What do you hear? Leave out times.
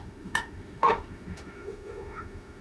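Metal spoons clinking and scraping against a dish while stirring macaroni salad.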